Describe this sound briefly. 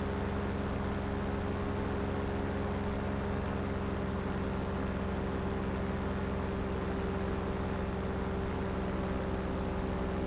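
Small aircraft's piston engine running steadily at cruise power, heard from on board, with a constant drone and rushing air noise.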